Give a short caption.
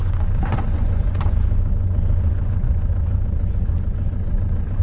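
Motorboat's engine idling, a steady low hum that holds an even level.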